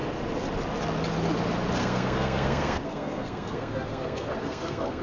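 Street traffic noise with a vehicle engine running, a steady low hum under a rushing haze, which cuts off abruptly about three seconds in. After that, quieter street ambience with people talking in the background.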